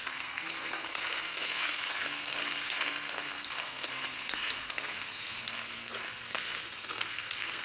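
Paddy crabs sizzling in hot garlic oil in a metal wok, stir-fried and turned with long chopsticks, with a steady hiss and many small sharp pops and clicks.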